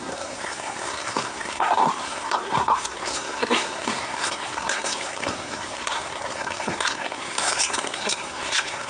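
Tilapia pieces sizzling as they fry in a metal pan, with a metal spatula clinking and scraping against the pan as the pieces are turned. A louder ringing metal clank comes about one and a half seconds in.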